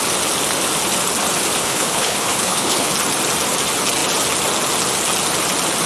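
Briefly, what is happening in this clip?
Steady rain falling, an even hiss with scattered faint drop ticks and no let-up.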